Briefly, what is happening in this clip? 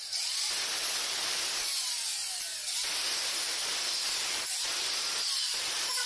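Handheld angle grinder grinding the stainless steel handrail: a loud, steady, hissing grind with brief dips and slides in pitch as the disc works the metal.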